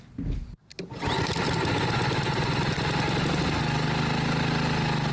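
Walk-behind lawn mower's small engine, cutting in about a second in and then running steadily.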